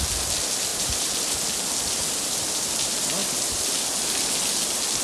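Heavy rain pouring steadily onto a stone patio and pool, an even hiss, with a brief thump right at the start.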